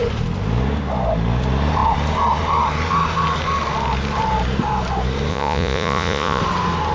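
A 4x4's engine is revved up and down over and over as it works through mud, with a higher wavering whine running over it that ends in a falling glide.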